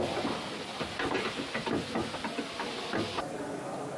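Irregular clicks and light knocks of hose and cable fittings being handled and connected to a firing rig, over a steady hiss that cuts off about three and a half seconds in.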